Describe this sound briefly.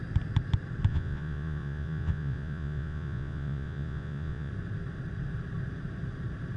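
Steady drone of a skydiving jump plane's engine in flight, heard inside the crowded cabin.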